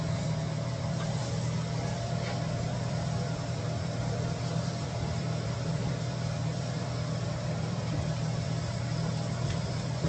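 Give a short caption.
Steady low hum of a kitchen vent fan, likely the over-the-range microwave's, running above a gas stove.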